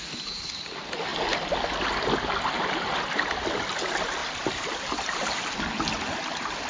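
Fast, shallow river water rushing and babbling around a stand-up paddleboard running a riffle, with many small splashes; it grows louder about half a second in.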